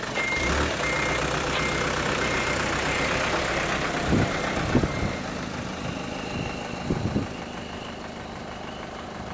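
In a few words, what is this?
vehicle engine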